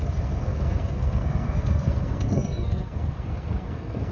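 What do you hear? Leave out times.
Ford farm tractor's engine running steadily under load as it pulls a heavily loaded trailer past, a low continuous rumble.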